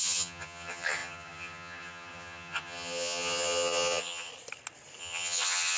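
Sunflower seeds rattling into a homemade drink-can gadget. Its small electric motor spins up with a rising whine about two and a half seconds in and cuts off suddenly, then runs again with a steady whine near the end, turning a small fan.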